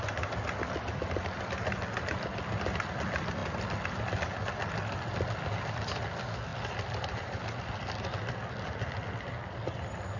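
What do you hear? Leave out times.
Model freight train rolling past on the track: a steady rumble of metal wheels on rail with fine, rapid clicking.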